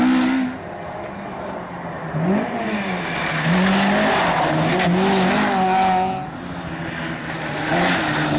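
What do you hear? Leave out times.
Rally car engines revving hard through a tight dirt section, the engine note repeatedly climbing and falling with throttle and gear changes.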